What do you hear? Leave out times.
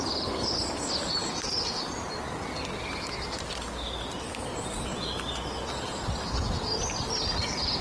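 Birds chirping in short bursts over steady outdoor background noise.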